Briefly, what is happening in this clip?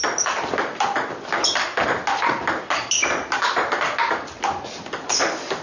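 Table tennis ball hit back and forth in a rally.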